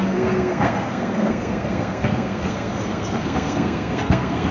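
Vintage double-decker electric tram rolling in on its rails and drawing up at the stop: steady running noise of steel wheels on track with a low hum, and a single sharp click a little under four and a half seconds in.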